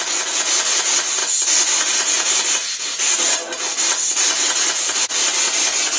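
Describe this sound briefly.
Loud static hiss from a hand-held spirit box, the radio-sweeping device used in ghost hunting, with several brief breaks as it sweeps.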